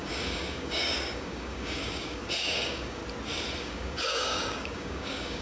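A man breathing hard from strain, with five short, noisy breaths about a second and a half apart.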